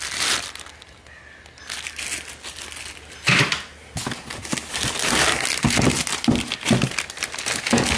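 Plastic wrapping and cardboard packaging being handled and crinkled as parts are taken out of a shipping box. A sharp knock comes about three and a half seconds in, followed by a run of irregular rustles and knocks.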